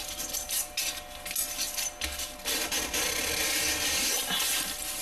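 Hands rubbing and smoothing a creased diamond painting canvas flat on a table, a faint intermittent rustling and scratching.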